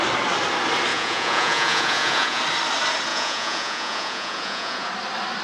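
Airplane flying overhead, loud: a steady rushing engine noise that holds for the first couple of seconds and then slowly fades away.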